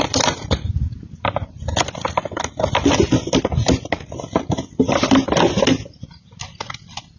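A litter of puppies scuffling at play: irregular crinkling, rustling and light clicks come and go, with short quiet gaps.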